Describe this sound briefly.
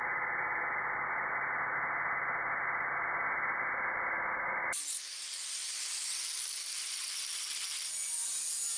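Angle grinder cutting into the steel of an old hand saw blade, running steadily under load.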